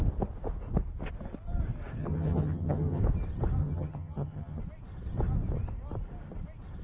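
Wind buffeting a helmet-mounted action camera's microphone as a steady, uneven low rumble, with faint indistinct voices and a few sharp clicks.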